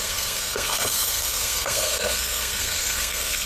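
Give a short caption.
Fried fish pieces sizzling in oil and masala in a kadai over a wood fire, a steady hiss, with a few sharp clicks scattered through it.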